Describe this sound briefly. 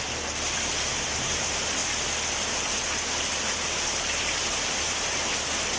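Heavy rain pouring steadily.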